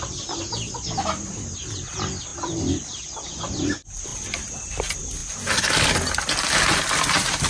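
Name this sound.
chicken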